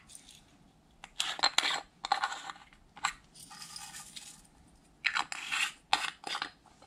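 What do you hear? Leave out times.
Small plastic jars of gold glitter and sequins being shaken, tapped and handled, with glitter and sequins scattering into a glass baking dish.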